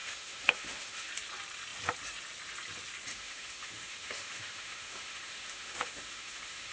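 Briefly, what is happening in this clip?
Kitchen knife cutting through shallots and chillies onto a wooden cutting board.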